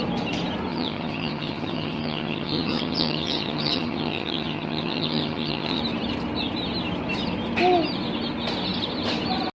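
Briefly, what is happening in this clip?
Many young chicken chicks peeping continuously, a dense chorus of short high cheeps, over a steady low hum, with a few light knocks.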